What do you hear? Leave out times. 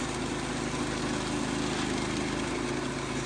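Gasoline engine of a portable band sawmill running steadily at working speed while the saw head is pushed along a log, cutting a thick plank.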